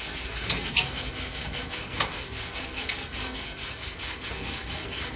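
Hand wire brush scrubbing a stick weld on a steel test plate, in rapid, even scratchy strokes, cleaning slag off the bead and sidewalls.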